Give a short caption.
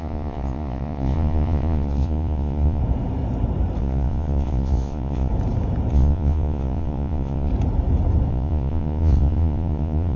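A car driving: steady low rumble of road and engine noise.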